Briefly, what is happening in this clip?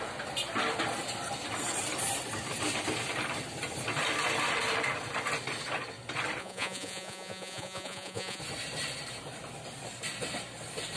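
Hitachi log-grapple excavator's diesel engine running under load, its level rising and falling as the machine works. Scattered knocks and clatter come from logs being moved and stacked.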